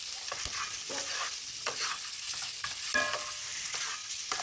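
Chopped onions frying in ghee in a pot: a steady sizzle, with the scattered clicks and scrapes of a spoon stirring them.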